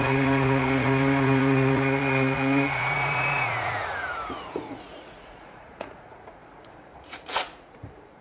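Electric random orbital sander running with a steady whine, switched off about two and a half seconds in, its pitch falling as the pad spins down over a second or two. Near the end, a few short clicks and a brief scrape as the sander is handled.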